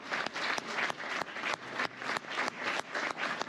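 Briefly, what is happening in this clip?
Audience applauding, with individual sharp claps standing out in the clapping.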